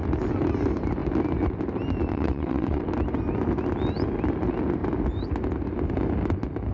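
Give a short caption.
Fireworks display.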